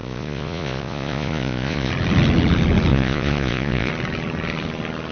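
Propeller-driven aircraft engine droning steadily, then swelling into a loud, rough rumble about two seconds in that slowly fades away.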